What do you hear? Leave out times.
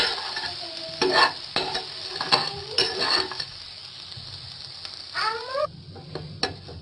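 Spatula scraping and turning instant noodles with egg and vegetables in a nonstick frying pan, with the food sizzling underneath.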